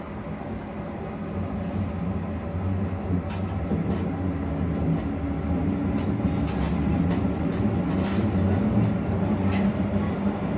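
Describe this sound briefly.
An electric train's AC traction motors running under way, heard from inside the carriage as a steady low hum with rail and running noise.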